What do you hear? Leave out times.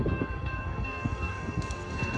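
Distant CSX locomotive air horn sounding one long, steady chord of several notes as the coal train approaches out of sight, over a low rumble.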